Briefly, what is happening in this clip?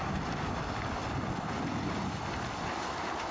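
Steady wind noise buffeting the camera microphone, a loud even rushing that covers everything else.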